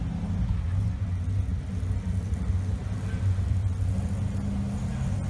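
Arrinera Hussarya 33 GT race car's V8 engine idling with a steady low rumble, which cuts in abruptly just after the start.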